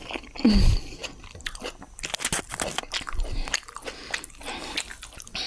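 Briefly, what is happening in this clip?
Close-miked eating sounds of a mouthful of chickpea curry and rice taken by hand: chewing and crunching with many small wet mouth clicks.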